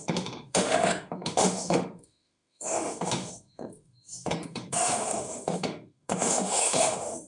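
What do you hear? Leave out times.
Metal spoon scraping and knocking against a kadai in quick, irregular strokes, stirring spice powder into fried onions.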